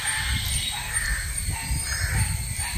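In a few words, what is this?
bird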